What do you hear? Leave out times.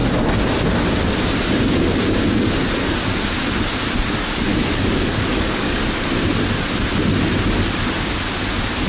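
Thunderstorm: steady rain with low rolling thunder.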